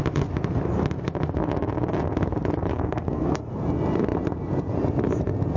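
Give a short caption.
Fireworks going off.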